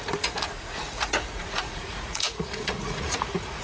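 Scattered sharp clicks and taps as multimeter test leads and back-probe pins are handled and fitted at a purge valve's wiring connector, over a low steady rumble.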